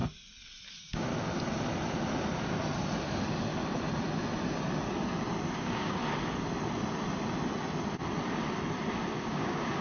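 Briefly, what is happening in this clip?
Handheld butane blowtorch lighting with two short bursts.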